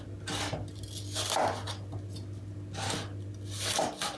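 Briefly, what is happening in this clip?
Chef's knife slicing the cores out of quartered green apples and knocking on a plastic cutting board: several separate cuts.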